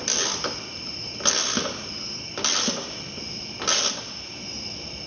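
Ratcheting wrench clicking in four short bursts, about one a second, as it is swung back and forth to tighten a nut on a held bolt. The nut is drawing the bolt up to crush a rivet nut behind the aluminium deck.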